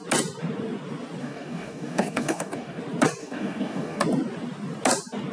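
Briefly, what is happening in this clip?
Computer keyboard keys clicking as code is typed: scattered single keystrokes and short runs of keys, irregular, with pauses between them.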